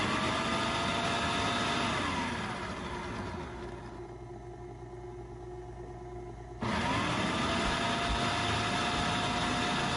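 Food processor grinding Oreo cookies into crumbs, run in two pulses. Each time the motor spins up with a rising whine, runs steadily, then coasts down. It starts again about seven seconds in.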